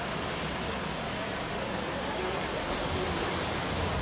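Steady rushing background noise with a low rumble that grows louder near the end; the piano is not being played.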